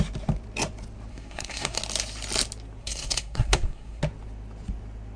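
Plastic shrink-wrap being torn and crinkled off a trading-card hobby box, then the cardboard box handled and its lid opened, with scattered clicks and a louder knock about three and a half seconds in.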